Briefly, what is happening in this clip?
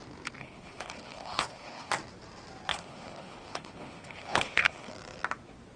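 Metal ball rolling down through ribbed plastic pool tubing in a homemade marble-run roller coaster. It makes a faint steady high hiss of rolling friction, with a string of irregular clicks and knocks as it runs through the hills and loops.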